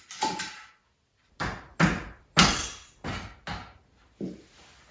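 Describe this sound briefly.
A string of sharp knocks and clatters of wood demolition debris being pulled up and handled on the floor. The first knock is the loudest, with a brief ringing.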